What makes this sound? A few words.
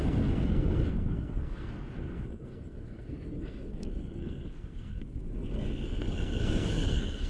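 wind noise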